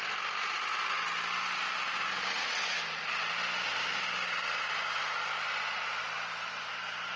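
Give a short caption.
A John Deere tractor with a rear-mounted flail verge mower running.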